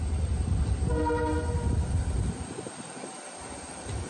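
Train horn giving a short, chord-like blast about a second in and starting another right at the end, over the low rumble of a train rolling slowly through the junction.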